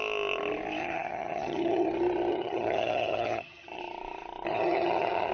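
Steller sea lion pup calling: long, pitched, drawn-out calls, one after another, with a short break about three and a half seconds in before another long call.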